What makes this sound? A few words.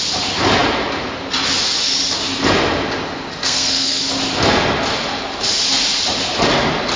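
air feeder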